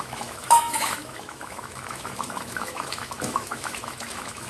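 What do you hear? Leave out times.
Fish and potato curry simmering in a wok, with a faint steady crackle of small bubbles.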